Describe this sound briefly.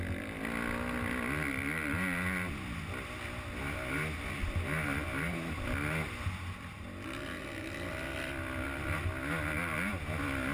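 Motocross bike engine, ridden hard over a dirt track and heard from a helmet camera: it revs up and drops back over and over as the rider accelerates, shifts and rolls off, with a constant low rumble underneath.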